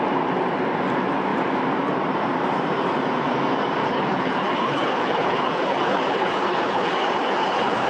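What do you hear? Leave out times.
Rubber-tyred Montreal Metro train approaching through the tunnel and pulling into the station: a loud, steady rushing rumble that grows a little louder.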